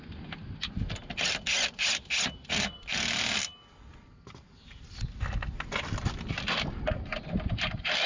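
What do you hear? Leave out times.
Metal clinks and knocks of tools and parts while the crankshaft pulley is worked off a 1.6 HDi diesel engine.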